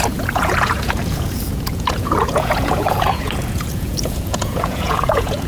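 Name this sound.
paddle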